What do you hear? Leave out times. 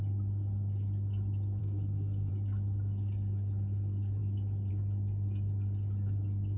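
Steady low electrical hum, with faint dripping water.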